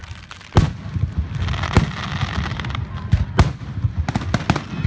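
Aerial fireworks shells bursting in a string of sharp bangs, the loudest about one and two seconds in, then several more in quick succession near the end.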